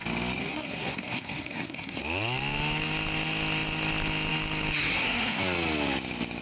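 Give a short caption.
Mitsubishi TL201 20cc two-stroke brush cutter engine starting and idling.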